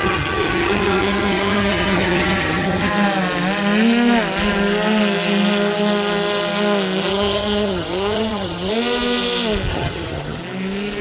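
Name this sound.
drone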